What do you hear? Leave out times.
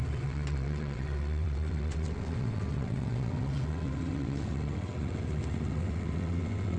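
DAF DB250LF Lowlander double-decker bus engine heard from inside the passenger saloon, running under load with a steady rumbling note.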